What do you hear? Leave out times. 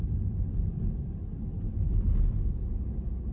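Car driving on city streets.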